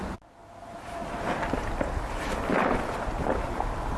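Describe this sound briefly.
Footsteps on dry fallen leaves and twigs.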